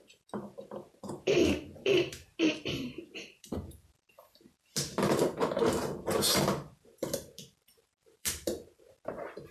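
Lego tyres and bricks being handled and pressed onto a small model on a tabletop: a series of short clicks and knocks, with a denser stretch of clattering and rubbing in the middle.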